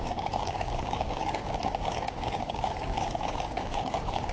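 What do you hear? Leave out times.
Shod hooves of a column of cavalry horses clattering on the road at a fast pace: a dense, irregular patter of clip-clops. Under it runs a steady rushing noise.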